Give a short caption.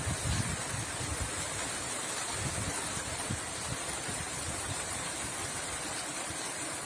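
Rain falling, a steady hiss.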